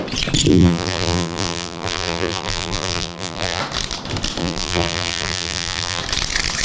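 Clear plastic shrink wrap and a trading-card pack wrapper crinkling and tearing as a hockey card box and its pack are torn open by hand.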